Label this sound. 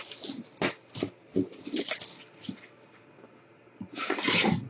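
shrink wrap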